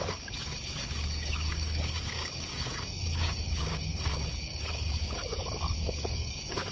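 Engine coolant pouring from a gallon jug through a plastic funnel into a radiator, a soft trickle, over a steady high-pitched chorus of night insects such as crickets.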